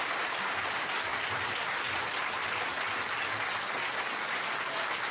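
Audience applauding steadily, dense clapping from a large room full of people.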